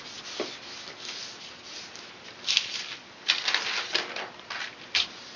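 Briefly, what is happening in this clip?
Sheets of paper carrying flattened barley straw strips being handled: rustling of the paper in several bursts, with scattered sharp clicks and taps.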